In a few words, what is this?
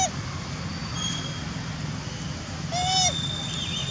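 monkey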